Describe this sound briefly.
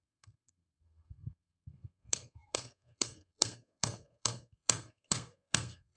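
A hatchet head hammers a thin metal blade wedged between a wooden block and a cow's hoof, working the bolted-on block loose.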